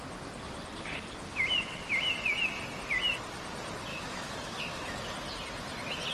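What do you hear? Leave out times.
Steady rushing of a swollen, muddy river in flood, with birds chirping over it several times.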